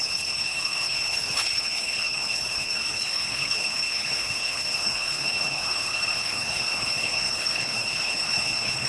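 Steady, unbroken high-pitched drone of insects, over a low rumble, with a single click about one and a half seconds in.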